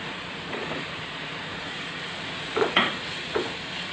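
Sliced onions, tomatoes and green chillies sizzling steadily in coconut oil in a frying pan, with a wooden spatula stirring and knocking against the pan a few times about three seconds in.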